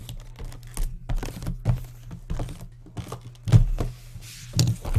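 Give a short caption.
Sealed cardboard trading-card boxes being lifted and set down on a desk, giving a series of knocks and thuds, with the plastic wrapping crinkling now and then. A steady low hum runs underneath.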